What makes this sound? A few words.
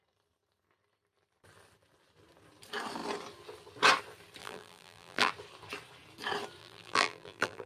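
spoon and wok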